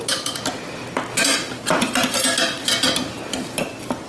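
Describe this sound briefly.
Spatula scraping and knocking against the inside of a stainless steel electric skillet as an enchilada is worked loose to be lifted out.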